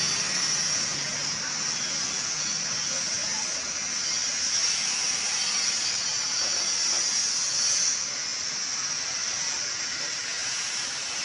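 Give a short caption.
Steady hiss of an IPV8 box mod firing a sub-ohm coil at 55.5 watts (0.22 ohm) while it is drawn on hard.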